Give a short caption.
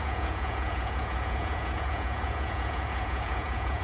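JR Shikoku 1550-series diesel railcar idling at the platform, a steady engine hum.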